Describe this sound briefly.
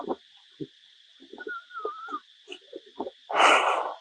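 A steady high drone of forest insects.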